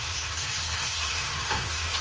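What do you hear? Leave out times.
Chopped onion, capsicum and chillies sizzling in hot oil in a frying pan as soy sauce is poured in and stirred with a wooden spatula.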